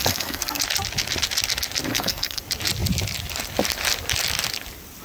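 Chicken scratch grain shaken in a plastic tub, a quick run of dry rattling clicks, to call the hens. The rattling dies away near the end.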